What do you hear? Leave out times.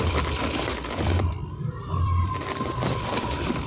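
1/10-scale RC rock crawler's small electric motor and gears whining as it climbs, with tyres crunching and scraping over loose gravel, dropping out briefly a couple of times.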